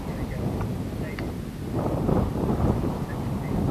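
Wind buffeting the microphone: a rough, gusting low rumble that grows louder about two seconds in.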